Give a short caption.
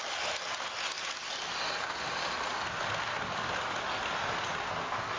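OO gauge model train running on the layout's track: a steady whirring run.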